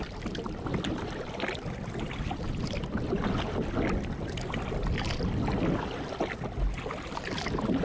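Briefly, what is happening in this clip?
Kayak paddling on choppy water: paddle splashes and water slapping against the hull come at irregular intervals over a steady rush of wind and water.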